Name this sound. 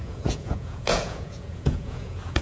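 clicks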